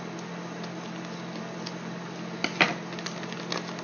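Scissors snipping open a foil blind bag, with a short burst of crinkling and snips about two-thirds of the way in, over a steady low hum.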